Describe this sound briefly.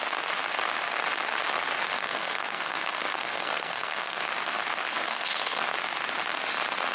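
Steady rain falling, with many small sharp drop clicks in the patter.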